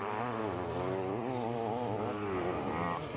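Sidecar motocross outfits' motorcycle engines racing past on a dirt track, one after another, more than one engine heard at once. The engine notes rise and fall repeatedly as the drivers work the throttle and change gear.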